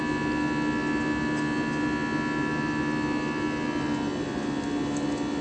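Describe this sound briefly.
Airbus A320-family jet in flight, heard inside the cabin: a steady engine drone and airflow noise carrying several steady humming tones.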